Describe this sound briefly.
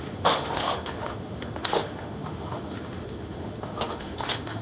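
Gravel crunching underfoot in short, irregular crunches.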